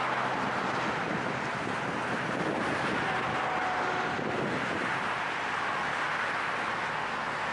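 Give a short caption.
Outdoor ambient noise: a continuous rushing with a faint low rumble.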